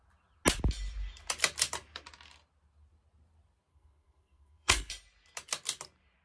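Two shots from a CZ 457 LRP bolt-action .22 LR rifle, about four seconds apart. Each shot is followed by a quick run of clicks as the bolt is worked to eject the case and chamber the next round.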